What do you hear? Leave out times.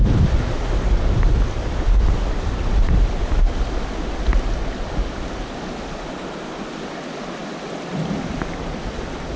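The Garona, a mountain river, rushing steadily over its bed.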